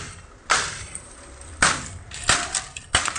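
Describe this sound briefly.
Golok (machete) chopping bamboo.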